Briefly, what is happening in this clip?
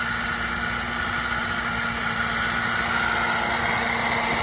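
IFA W50 4x4 truck's four-cylinder diesel engine running as the truck drives through snow toward the microphone, growing steadily louder as it approaches.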